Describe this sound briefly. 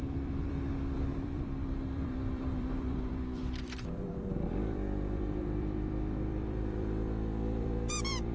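Motorcycle engine under way.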